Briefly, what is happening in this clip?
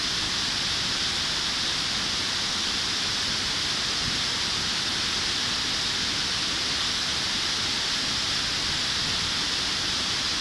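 River water pouring over a low concrete weir and churning below it: a steady, unbroken rush with a low rumble underneath.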